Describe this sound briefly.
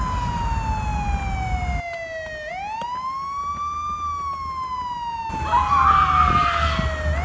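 Police siren in a wail pattern: the pitch sweeps quickly up.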